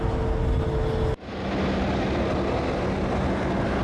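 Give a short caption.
Piston engines of Curtiss P-40 Warhawk and P-36 Hawk warbird fighters running, a deep rumble with several steady engine tones that slowly shift in pitch.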